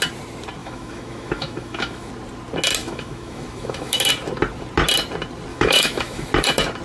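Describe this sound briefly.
Socket ratchet clicking in short bursts, with metal tools clinking, as a homemade bolt-and-socket puller is tightened to press a swingarm bearing out.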